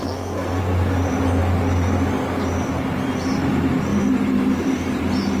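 A steady low motor hum runs throughout, with short high chirps repeating about once or twice a second over it.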